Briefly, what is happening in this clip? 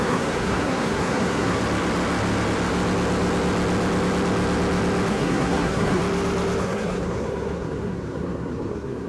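Boat mud motor running at speed.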